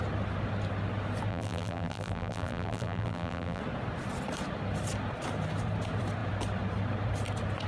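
Tarot cards being shuffled by hand, a rustling with scattered light card snaps, and a card laid down on a cloth near the end. A steady low hum runs underneath.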